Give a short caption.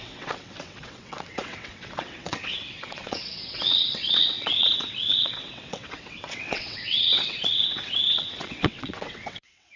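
Footsteps on a paved path, with a bird calling loudly over them in short runs of three or four quick repeated notes.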